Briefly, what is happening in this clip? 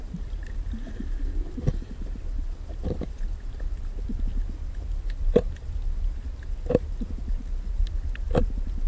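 Underwater on a coral reef.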